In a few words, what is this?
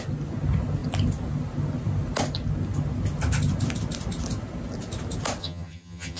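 cat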